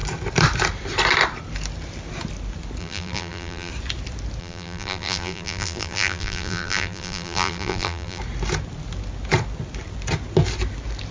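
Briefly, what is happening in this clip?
Soft pink fluffy slime being squished, kneaded and pulled by hand: faint, scattered short clicks and brief sticky noises.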